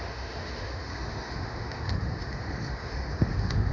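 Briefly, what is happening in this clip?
Wind buffeting a phone's microphone.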